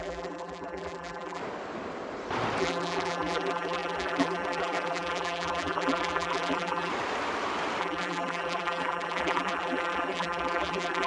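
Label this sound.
stream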